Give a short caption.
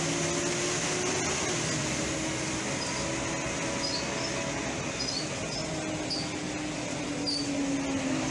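Interior noise of an articulated city bus on the move: a steady drone from the engine and drivetrain that slowly rises and falls in pitch, over road and body noise.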